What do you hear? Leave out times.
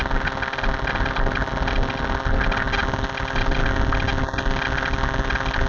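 Steady hum of an idling vehicle engine, with scattered light footsteps on pavement.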